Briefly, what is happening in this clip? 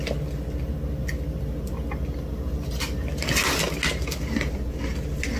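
Crinkling of a Flamin' Hot Cheetos Puffs snack bag as a hand rummages inside it for puffs, in short scattered crackles.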